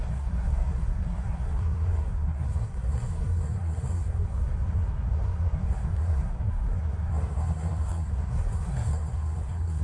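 TTC Line 1 subway train running between stations, heard from inside the car: a loud, steady low rumble of the wheels on the rails, with a faint steady tone and a high hiss over it.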